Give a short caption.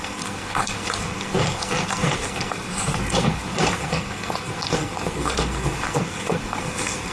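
Cat licking and chewing wet food from a small cup.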